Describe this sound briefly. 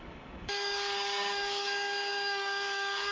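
Low wind rumble on the microphone.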